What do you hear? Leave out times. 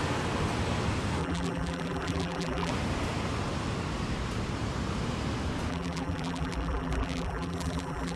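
Steady road traffic at a busy city intersection, with cars, a bus and scooters passing.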